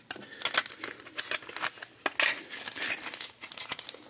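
Thin plastic bags crinkling in short, irregular crackles, the loudest about halfway through.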